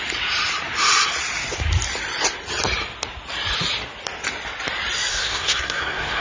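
Rustling and crunching of someone moving on foot over rocky ground covered in dry leaves, with handling noise, many sharp clicks and a few dull thumps, the clearest about one and a half seconds in.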